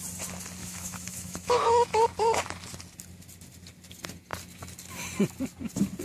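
Three short, loud calls in quick succession from the farmyard poultry about one and a half seconds in, over a steady low hum, with a few softer, lower sounds near the end.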